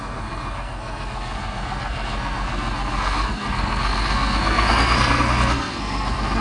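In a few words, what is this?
snowcat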